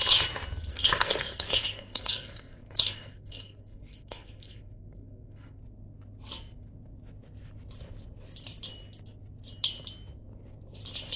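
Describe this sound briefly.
Dry sand-cement mix crumbled by hand and falling into a stainless steel bowl: irregular gritty crunches and the patter of grains on the steel, which now and then rings faintly.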